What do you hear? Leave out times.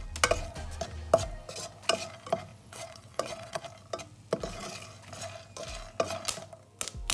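Black plastic spatula stirring and scraping popcorn around a nonstick frying pan, with many sharp, irregular clicks and taps and a light sizzle of hot oil.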